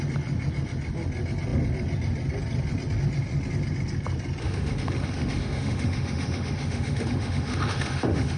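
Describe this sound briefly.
Boat motor running in a low, steady rumble.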